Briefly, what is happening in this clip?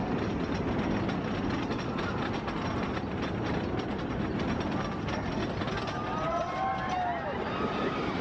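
Wooden roller coaster train running along its wooden track with a steady loud rumble and clatter.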